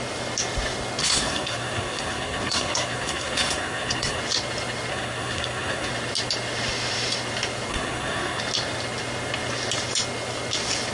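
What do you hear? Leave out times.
Irregular sharp clicks and taps of small plastic LEGO pieces being picked up, set down and pressed together, a few of them louder snaps.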